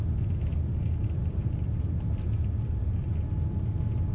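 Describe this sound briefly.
Steady low rumble of a Boeing 787-9 airliner's cabin on final approach: engine and airflow noise heard from a passenger seat, with a faint steady whine above it.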